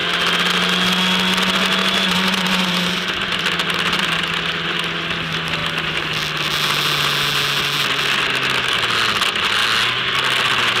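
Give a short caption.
Formula Ford single-seater engine heard onboard, running under a loud steady rush of wind and spray on the microphone.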